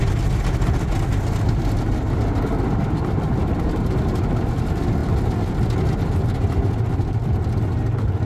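Automatic tunnel car wash heard from inside the car: a loud, steady rumble and wash of brushes, water spray and machinery with no breaks.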